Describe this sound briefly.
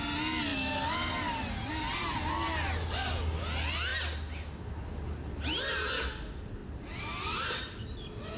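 FPV quadcopter's brushless motors whining in flight.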